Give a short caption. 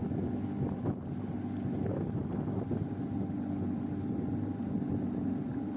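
Tiller-steered outboard motor running steadily at speed, driving a small flat-bottomed boat, with water rushing past the hull and wind on the microphone.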